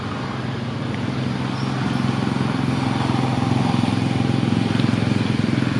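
A low, steady engine hum that grows louder from about two seconds in and eases off near the end.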